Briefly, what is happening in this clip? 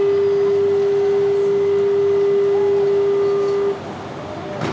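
A Mexico City Metro Line 12 FE-10 train runs and slows to a stop.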